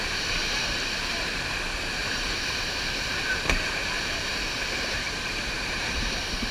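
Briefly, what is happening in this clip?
Steady rushing of a rain-swollen river's fast current around a raft.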